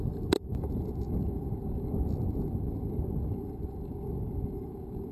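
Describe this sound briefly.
Steady rumble of wind and road noise on a bicycle-mounted action camera riding along a street, with light rattles.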